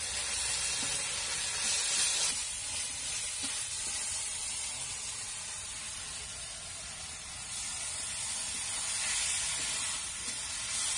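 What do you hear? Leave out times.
Masala paste and pieces of shol fish and brinjal sizzling in hot oil in an iron kadai over a wood fire, with a metal spatula stirring and scraping against the pan.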